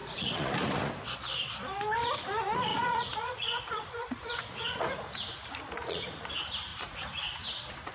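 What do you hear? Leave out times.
A brood of Muscovy ducklings peeping over and over in short, high calls while feeding.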